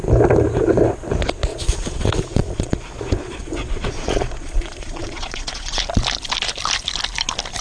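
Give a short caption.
A German shorthaired pointer drinking water poured from a bottle into its mouth.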